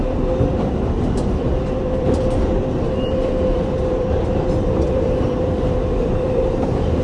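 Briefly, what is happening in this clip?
New York City Subway 7 train running at speed, heard from on board: a steady rumble of wheels on the track with a constant hum held at one pitch.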